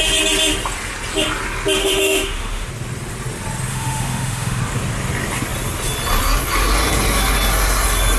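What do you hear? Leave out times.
Street traffic with engines running, and vehicle horns honking.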